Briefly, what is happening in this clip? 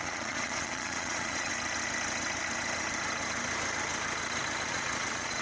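MTZ-50 tractor's four-cylinder diesel engine running steadily.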